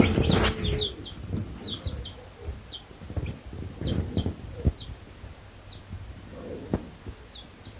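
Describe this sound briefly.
Baby chicks peeping softly: short, high chirps that each fall in pitch, scattered irregularly throughout.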